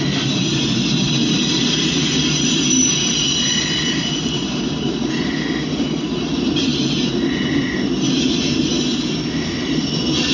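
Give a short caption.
Freight train's cars rolling past steadily, with a high-pitched squeal from the wheels that comes and goes over the low rumble.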